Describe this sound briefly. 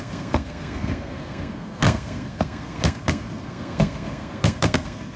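Aerial firework shells bursting: an irregular series of sharp bangs, sometimes two or three in quick succession, over a low rumble.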